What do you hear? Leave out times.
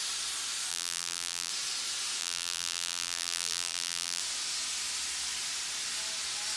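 NSW 59 class steam locomotive 5917 hissing steadily and loudly with escaping steam as it pulls its carriages out.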